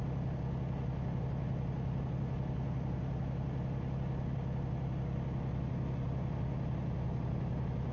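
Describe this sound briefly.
Steady engine drone and road noise heard inside a vehicle's cab at highway speed.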